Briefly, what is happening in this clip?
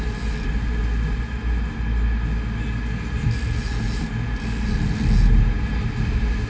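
Steady low rumble of a sportfishing boat running in heavy seas.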